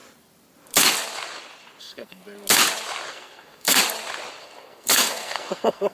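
.357 handgun fired four times, about a second and a half apart, each sharp report followed by a short decaying echo.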